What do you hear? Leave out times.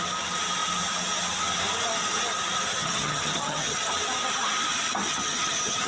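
Large vertical band saw of a sawmill running and ripping lengthwise through a log: a loud, steady hiss of the cut with a constant high whine from the blade.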